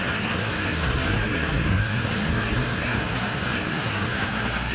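Steady rain with a low rumble underneath, swelling slightly about two seconds in.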